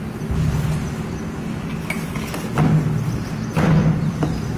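Two sharp knocks about a second apart, the second louder, as objects are handled close to the microphone, over a low steady hum.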